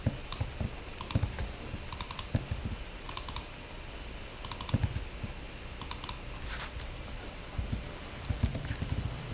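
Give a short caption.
Computer keyboard typing in short, irregular bursts of keystrokes.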